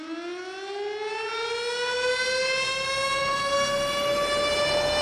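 Air-raid (civil defense) siren winding up: one wailing tone that climbs in pitch, quickly at first and then levelling off, and grows louder throughout.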